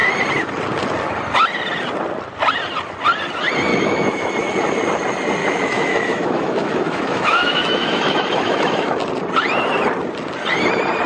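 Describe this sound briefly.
Radio-controlled monster truck driving over snow: its motor whines up and down in pitch as it speeds up and slows, over a steady rush of drivetrain and tyre noise.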